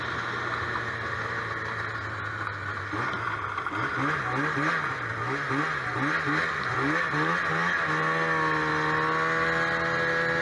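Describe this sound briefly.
Polaris snowmobile's two-stroke engine running under way.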